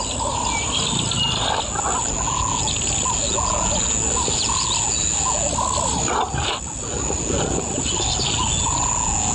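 Male lions growling low as they feed on a zebra carcass. Birds call over them again and again, with a steady high insect drone behind.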